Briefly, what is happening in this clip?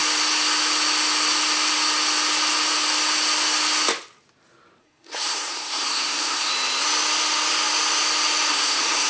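Cordless drill spinning small brass plane hardware held in its chuck while it is polished with Brasso on a cloth.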